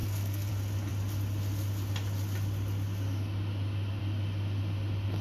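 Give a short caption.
Steady low hum with an even rushing noise, like a kitchen fan motor running.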